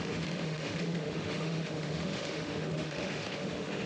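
Bicycle riding along: a steady whir of tyres rolling and the chain and drivetrain turning.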